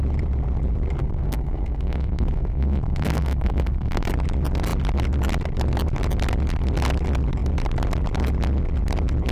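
Heavy wind rumble buffeting a bike-mounted action camera's microphone, with rattling knocks from the cyclocross bike jolting over rough dirt. The knocks come much thicker and faster from about three seconds in.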